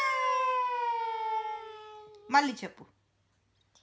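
A toddler's voice holding one long, high sung note that slides slowly down in pitch for about two and a half seconds, then a short rising-and-falling vocal sound.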